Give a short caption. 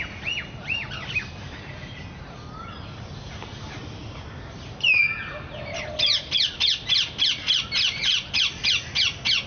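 Rose-ringed parakeet calling with shrill, repeated squawks.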